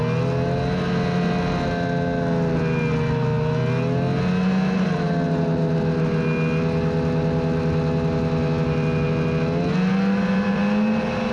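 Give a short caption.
Snowmobile engine running while riding. Its pitch rises and falls several times as the throttle is opened and eased off.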